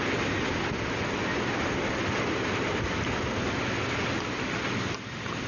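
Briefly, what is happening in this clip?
Wind buffeting the microphone.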